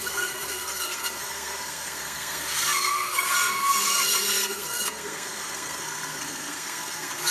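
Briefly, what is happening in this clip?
Large vertical bandsaw running and ripping a rough-sawn board lengthwise.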